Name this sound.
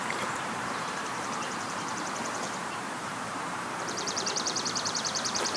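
animal call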